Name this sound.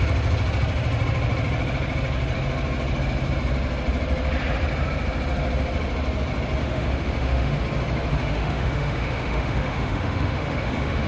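scooter engine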